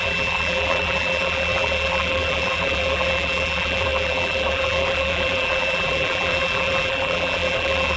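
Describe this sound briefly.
Blade 400 electric RC helicopter's motor and rotors heard close up from the onboard camera: a loud, steady whine that holds its pitch.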